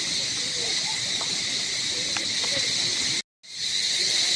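Steady outdoor drone of many insects, high and continuous, with faint scattered chirps beneath it; the sound cuts out completely for a moment about three and a half seconds in.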